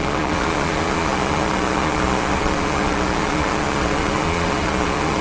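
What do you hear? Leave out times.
Steady electrical mains hum with several steady tones over a constant hiss.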